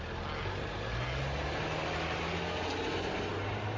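A car on the street: a steady low engine hum over road and tyre noise.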